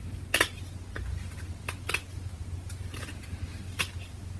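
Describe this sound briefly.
Whittling knife paring small cuts in a wooden figure: faint, short snicks of the blade through the wood, about eight of them at uneven intervals.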